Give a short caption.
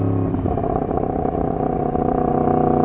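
Yamaha MT-10's crossplane inline-four running through a de-catted full exhaust system while riding, holding fairly steady revs.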